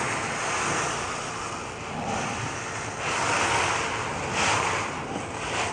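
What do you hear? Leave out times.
Freshly rinsed stainless-steel spiral-prismatic column packing (SPN), thousands of tiny wire coils, being poured from a plastic colander onto a metal baking tray: a steady hissing, rattling rush.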